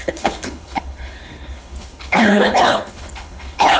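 A person coughing hard: a double cough about two and a half seconds in, then another cough about a second later.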